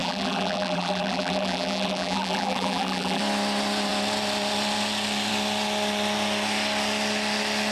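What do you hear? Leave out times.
1995 Dodge's 12-valve Cummins inline-six turbodiesel held at high revs under full load while pulling a weight sled, giving a loud, steady drone.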